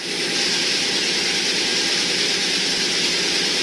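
Steady, even rushing noise that starts abruptly just after the beginning and holds at one level.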